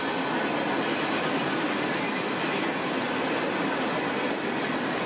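Freight train rolling past, its cars running steadily on the rails, mixed with heavy rain falling.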